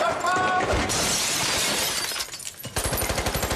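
A loud crash of noise about a second in, then rapid automatic gunfire from about three seconds in, heard from a TV drama's soundtrack.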